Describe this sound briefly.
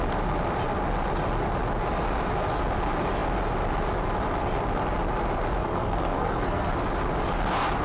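Steady engine and road noise of a moving vehicle heard from inside its cab.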